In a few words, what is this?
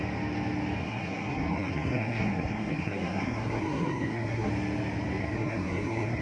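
machinery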